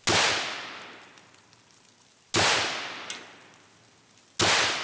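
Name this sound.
gunshot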